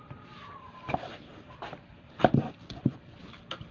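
Kitchen knife chopping bananas on a wooden chopping block: about six sharp, irregular knocks, the loudest two coming close together about two and a half seconds in.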